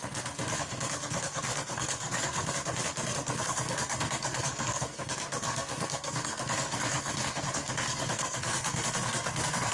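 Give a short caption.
Speed bag on an Everlast gyro swivel being punched continuously, a fast, unbroken rattle of the bag rebounding off the wooden board. It starts abruptly.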